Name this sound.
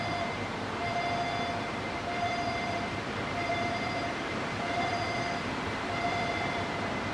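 crossing bell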